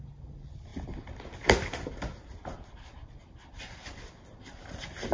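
A paperback picture book being handled and its page turned: faint paper rustles and soft clicks, the loudest a little under one and a half seconds in.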